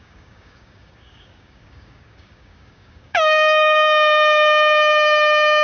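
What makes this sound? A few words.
air horn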